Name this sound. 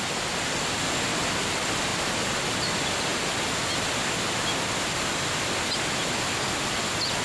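waterfall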